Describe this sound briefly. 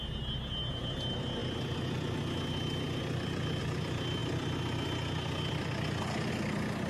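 A JCB 4CX backhoe loader's four-cylinder diesel engine idling steadily.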